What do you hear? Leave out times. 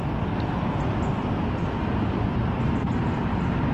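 Steady rumble of an R62A subway train running along a steel elevated structure.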